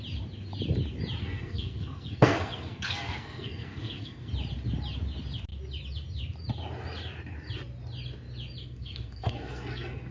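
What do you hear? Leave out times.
Chickens clucking, with a constant chatter of short high calls over a steady low hum.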